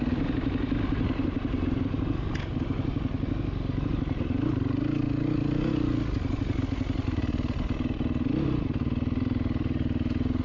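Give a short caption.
Dirt bike engine running steadily while being ridden, swelling a few times as the throttle opens.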